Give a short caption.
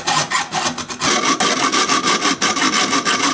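A hacksaw cutting through thin sheet steel in rapid back-and-forth strokes, and the steel rings under the blade.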